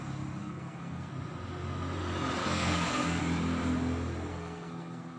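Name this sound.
vehicle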